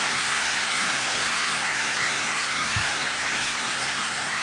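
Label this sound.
applause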